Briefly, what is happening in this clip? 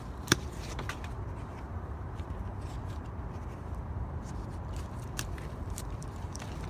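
Hand pruning shears snipping side branches off a young loquat tree: a series of sharp, separate clicks.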